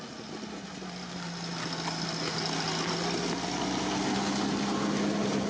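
UAZ 4x4's engine running steadily, its hum rising a little in pitch about half a second in and growing gradually louder.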